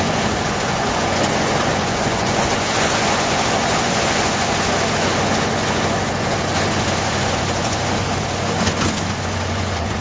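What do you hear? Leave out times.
Hot rod's engine running under way at cruising speed, heard from the open car with heavy wind and road noise.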